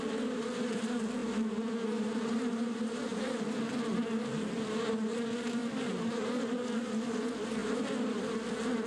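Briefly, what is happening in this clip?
Many honey bees buzzing together at a wild comb: a steady, even drone at one constant pitch, without a break.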